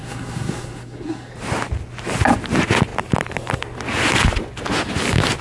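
Handling noise from plush toys being moved right up against the microphone: irregular knocks and clicks, busiest from about two to three and a half seconds in, with a brief rustle after.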